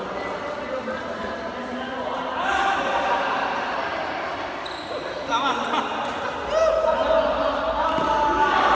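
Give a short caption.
Badminton rally: rackets repeatedly striking a shuttlecock in sharp, irregular hits, with voices in the background of a large hall.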